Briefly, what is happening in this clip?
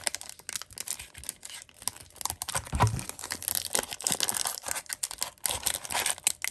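Crinkly plastic wrapper of an Upper Deck hockey card pack being torn open and handled.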